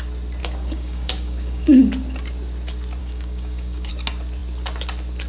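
Close-up eating sounds: a mouthful of grilled chicken intestine (isaw) being chewed, with scattered small wet clicks, and one short pitched mouth sound about two seconds in. A steady low hum runs underneath.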